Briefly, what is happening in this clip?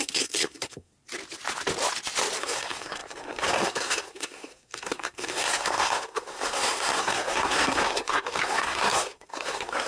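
Stiff kraft wrapping paper rustling and crinkling as it is unrolled and handled, in bursts with a few short pauses.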